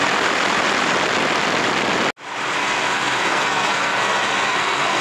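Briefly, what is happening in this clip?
Helicopter cabin and rotor noise running steadily.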